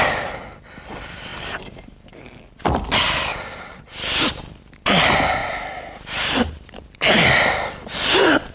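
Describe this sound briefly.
A man's strained breathing and vocal effort.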